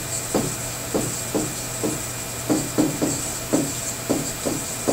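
A pen or stylus writing numbers by hand: about a dozen faint, short taps and scratches, roughly two a second.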